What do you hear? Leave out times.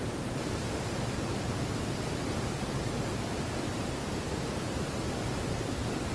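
A high waterfall in spate, swollen with muddy runoff, pouring over its drop: a steady, unbroken rush of water.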